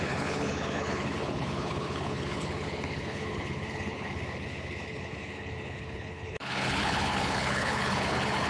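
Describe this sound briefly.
Ursus C-360 4x4 turbo tractor's four-cylinder diesel engine running steadily while pulling a plough, heard from the cab and from beside the tractor.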